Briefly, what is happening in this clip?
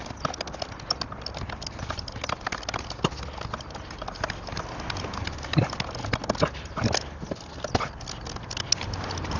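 Irregular metallic clicks, taps and clinks of a spanner working the brake pipe union nuts on an ABS pump in a car engine bay.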